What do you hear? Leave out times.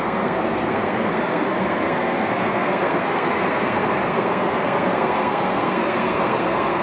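Boeing 767-300ER freighter's twin jet engines at idle as it taxis: a steady rushing hum with a faint high whine over it.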